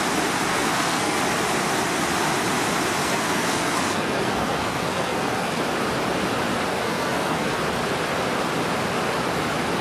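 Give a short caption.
Water rushing out of a stone mill dam's sluice and down a rocky stream in cascades: a steady, loud rush.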